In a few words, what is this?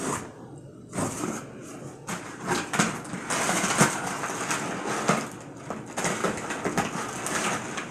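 packing paper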